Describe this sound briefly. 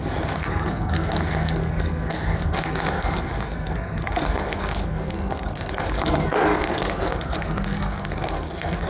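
Scissors cutting through a plastic courier mailer while the plastic crinkles and rustles, with irregular sharp snaps and crackles.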